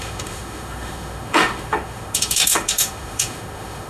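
Small Allen key clicking against a bolt head on a motorcycle oil cooler guard as the bolt is tightened bit by bit. A sharp click comes about one and a half seconds in, then a quick run of lighter clicks shortly after.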